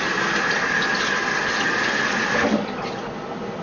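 Bathroom sink tap running as hands are rinsed under it. The water stops suddenly a little under three seconds in.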